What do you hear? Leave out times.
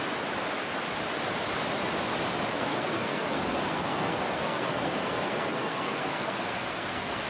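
Surf breaking and washing up a sandy beach.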